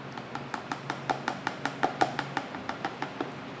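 Homemade degreaser solution glugging as it is poured from a plastic container into a plastic bottle: a quick run of short gurgling pulses, about six a second, that stop shortly before the end.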